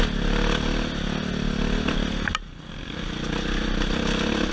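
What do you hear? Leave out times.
Dirt bike engine running under throttle along a rough trail, its pitch rising and falling as the rider rolls on and off the gas, with clattering knocks from the bike over bumps.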